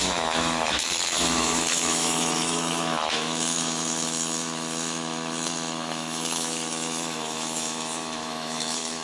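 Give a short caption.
Lincoln Power MIG 360MP pulsed MIG arc welding a T joint in 3/16-inch steel with .045 wire and 90/10 argon-CO2 gas.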